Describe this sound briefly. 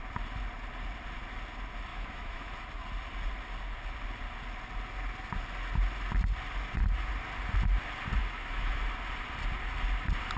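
Motorcycle riding along a gravel dirt road, heard from an on-board camera: wind rushing over the microphone over a steady low rumble.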